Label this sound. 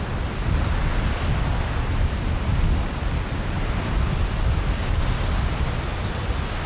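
wind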